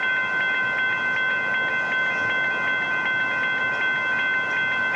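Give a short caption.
Railroad crossing warning bell ringing steadily and without a break, with several high ringing tones over a low rumble.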